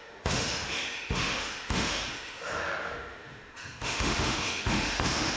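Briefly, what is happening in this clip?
Boxing gloves punching a double-end ball in quick combinations: a run of thuds and slaps, each trailing off in the room's echo, with short pauses between flurries.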